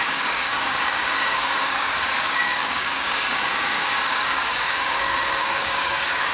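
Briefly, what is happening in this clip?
Conair Cord-Keeper 1875-watt travel hair dryer running steadily: an even rush of blown air with a thin high whine from its motor.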